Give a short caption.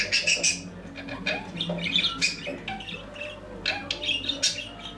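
Budgerigar chirping and chattering in short, rapid calls while it bathes, with quick splashes as it dips into the water of a plastic cage bath.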